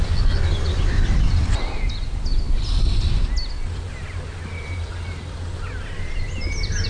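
Wind buffeting the microphone in a steady low rumble, with small birds chirping over it and a quick run of repeated chirps near the end.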